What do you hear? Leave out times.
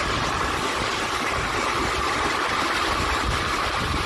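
Express train running, heard from on board a passenger coach: a steady rumble of wheels on the rails with rushing air.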